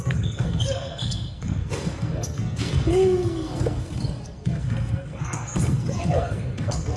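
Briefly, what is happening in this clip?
Basketballs bouncing on a hardwood gym floor, irregular and overlapping as several players dribble at once, with voices talking in the background.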